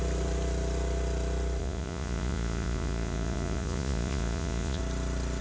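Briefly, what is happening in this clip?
Small gas engine of a hydraulic log splitter running steadily throughout, its note shifting a few times as the splitter works.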